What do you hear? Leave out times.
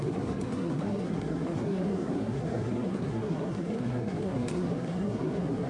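Embraer 190's twin turbofan engines at takeoff thrust, heard inside the cabin over the wing, with the rumble of the takeoff roll as the jet accelerates down the runway. The noise is loud and steady.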